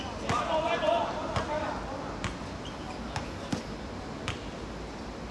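A football being kicked and bouncing on a hard court surface, giving sharp irregular knocks, with players shouting about half a second in.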